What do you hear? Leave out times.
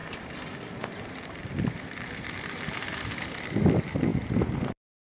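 Battery-powered toy train running along its track: a steady motor hum with a faint whine and the rattle of wheels on the track, swelling now and then.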